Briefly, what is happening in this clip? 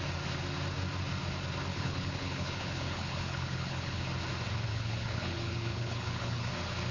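Jet JMD-15 mill/drill, retrofitted to CNC, running its spindle while an end mill cuts a curved slot into a cast-iron brake rotor.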